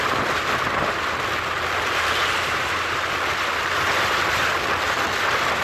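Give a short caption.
Wind rushing over the microphone while moving along a road, mixed with tyre and passing-traffic noise.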